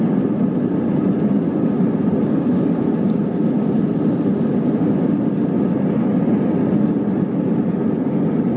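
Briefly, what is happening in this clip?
Jet airliner cabin noise while taxiing: a steady low rumble from the engines at low thrust, heard from inside the cabin, with no rise in thrust.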